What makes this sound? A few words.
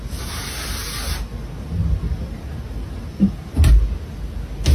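cat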